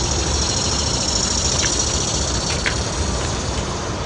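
Outdoor summer ambience: a steady high-pitched insect drone over a low rumble, with a couple of faint short chirps near the middle.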